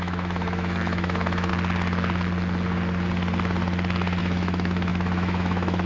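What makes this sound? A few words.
helicopter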